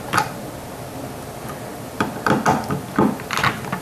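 Small clicks and knocks of plastic and metal as an M5-to-M8 shaft coupler is worked free by hand from a 3D printer's Z-axis motor mount. One click comes shortly in, then a quick run of clicks in the second half.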